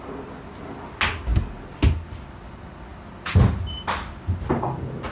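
A golf wedge shot in an indoor golf simulator: the 56-degree wedge strikes the ball off the hitting mat and the ball thuds into the screen, heard as a handful of sharp knocks and thuds, the loudest a little past halfway.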